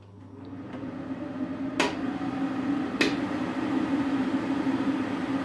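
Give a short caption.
Kitchen cooker hood's extractor fan switched on with a push-button click, spinning up into a steady hum. Two more button clicks come while it runs.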